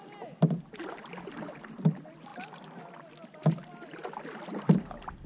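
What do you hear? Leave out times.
Canoe paddling.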